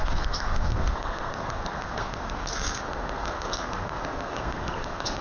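A knife and metal tongs cutting and handling a smoked rack of St. Louis-cut pork ribs on a wooden cutting board: scraping and small clicks, with a loud low rumble in the first second.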